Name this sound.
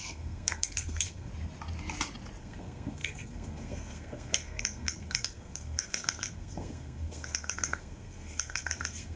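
clicking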